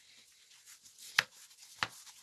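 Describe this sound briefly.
Wooden rolling pin rolling noodle dough thin on a floured plastic cutting board: faint, irregular rubbing and rolling noise with a few sharp clicks.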